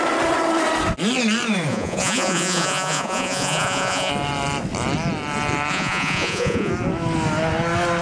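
Electric radio-controlled speedboats running at speed, the high whine of their motors rising and falling in pitch as they pass and turn. Several whines overlap at once, and the sound cuts out briefly twice early on.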